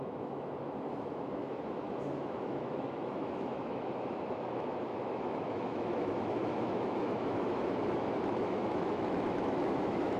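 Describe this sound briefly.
Nagano Electric Railway 8500-series electric train (ex-Tokyu 8500) approaching through an underground tunnel and arriving at the platform.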